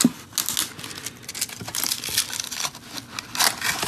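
Cardboard and paper packaging crinkling and rustling as hands pull small fabric curtains out of a toy box insert, with a cluster of loud crackles a little over half a second in.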